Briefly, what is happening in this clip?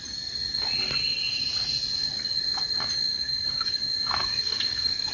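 Forest insects droning steadily at a high pitch.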